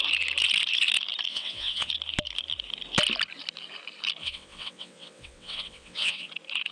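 Rushing, crackling noise on a GoFish Cam fishing camera's own microphone as it is cast out and goes into the water, with sharp knocks about two and three seconds in. The noise then thins to scattered crackles and rustles as the camera sinks.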